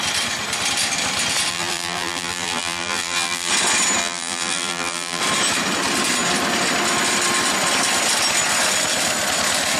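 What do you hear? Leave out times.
Small engine of a miniature-railway shunting locomotive running under load as it hauls a skip wagon along the track, with a rapid, even beat.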